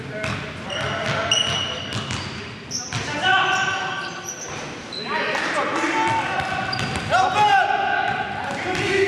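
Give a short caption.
Basketball bouncing on a hardwood gym floor during play, with players' voices calling out throughout, echoing in a large gym.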